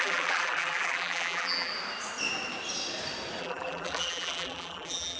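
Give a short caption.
Table tennis ball clicking sharply off bats and the table during a rally, with short high squeaks from players' shoes on the sports-hall floor, over a murmur of voices.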